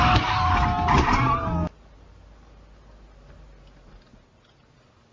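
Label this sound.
car crash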